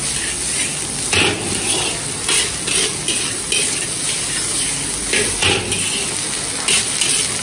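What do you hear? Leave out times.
Fried rice being stir-fried in a large black wok: a steady sizzle with a metal slotted spatula scraping and clanking against the wok.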